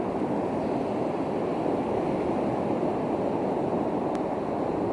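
Steady rush of surf on the beach, mixed with wind on the microphone.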